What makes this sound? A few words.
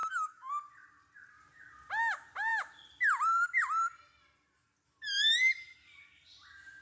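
laughingthrush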